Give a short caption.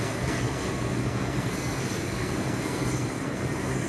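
New York City subway train running through a tunnel: a steady loud rumble and rattle of steel wheels on the rails.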